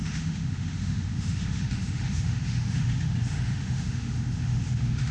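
Steady low rumble of indoor store background noise, with a few faint clicks.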